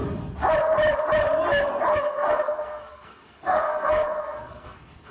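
A police dog's excited, high-pitched yelping barks during bite-sleeve work, coming in bouts that start about half a second in and again near three and a half seconds in, each trailing off.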